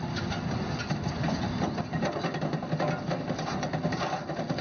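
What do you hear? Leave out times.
Excavator-mounted hydraulic rock-cutting attachments, a rotary cutting head and a chain trencher, grinding through rock and soil over the excavator's running diesel engine.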